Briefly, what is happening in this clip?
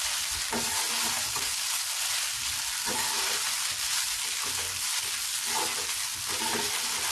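Fried rice sizzling in a hot pan while it is stirred and tossed with a metal spatula.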